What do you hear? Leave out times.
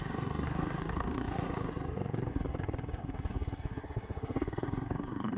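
A 420 cc minibike's single-cylinder engine revs up unevenly as the bike pulls away and picks up speed.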